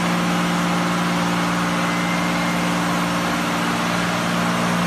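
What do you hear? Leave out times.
Touchless automatic car wash machine running: a steady machine hum under the continuous hiss of high-pressure water jets spraying the car.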